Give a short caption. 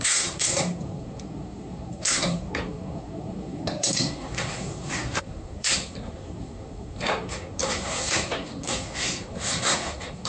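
Sharp metal clicks and taps from bicycle parts and hand tools being handled while a rim brake caliper is mounted on a road bike frame.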